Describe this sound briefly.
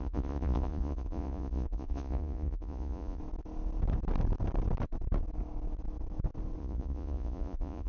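Dirt bike engine running hard on a rough dirt track, loud throughout, with many short knocks from the bumps.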